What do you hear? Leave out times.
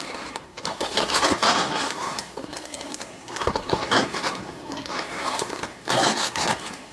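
A knife sawing through a crusty loaf of sourdough bread.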